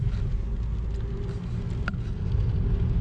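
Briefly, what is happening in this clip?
Steady low rumble of a car driving, heard from inside the cabin, with a faint steady hum running through it.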